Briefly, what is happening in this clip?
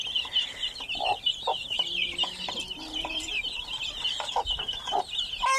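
A brood of chicks peeping in a steady, high chorus.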